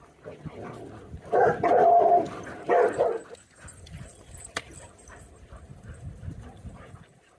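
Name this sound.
dog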